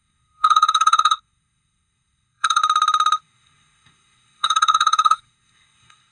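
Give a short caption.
A telephone ringing.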